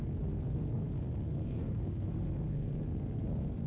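Boeing 777 cabin noise during the climb after takeoff, heard at a window seat: a loud, steady low rumble of the jet engines and the air rushing past the fuselage.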